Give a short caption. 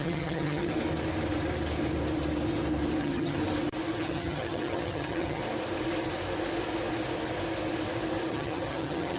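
Tomato sauce simmering in a clay tagine over a gas burner.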